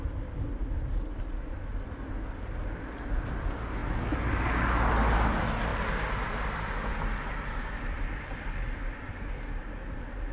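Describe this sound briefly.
Street traffic heard from a moving bicycle.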